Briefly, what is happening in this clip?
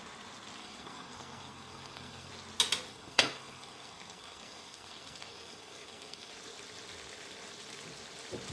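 A stir-fry of pig-face meat and mixed vegetables sizzling steadily in a metal wok.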